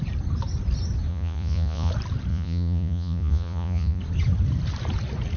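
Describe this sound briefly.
Sea water sloshing and trickling among shore rocks, over a steady low rumble.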